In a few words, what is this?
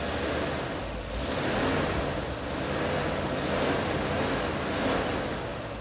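truck engine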